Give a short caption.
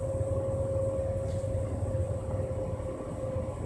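Hitachi G-Select rope-type (traction) passenger elevator running downward, heard inside the cab: a steady low rumble of travel with a constant mid-pitched hum over it.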